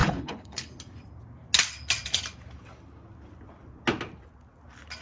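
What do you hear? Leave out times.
Pontiac Trans Am's steel hood being handled and shut.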